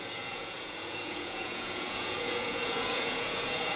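KONE M-series hydraulic elevator car travelling in its shaft with the doors shut: a steady rushing, rumbling ride noise with a whine in it, growing slightly louder as it goes.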